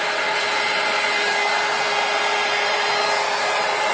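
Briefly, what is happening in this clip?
Handheld electric heat gun running steadily: a constant rush of blown air with a steady whine over it, as it is swept across wet epoxy resin to push the white pigment into lacy wave foam.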